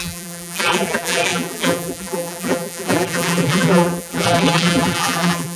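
Metal clattering and scraping: a baking tray being pulled out of a countertop oven with metal tongs, sliding and knocking on the oven's wire rack. It starts with a sharp clank about half a second in and goes on as a run of knocks and scrapes, loudest near the end.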